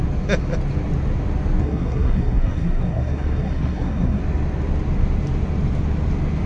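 Steady road noise inside a moving car's cabin: a low engine and drivetrain drone under the hiss of tyres on a wet road.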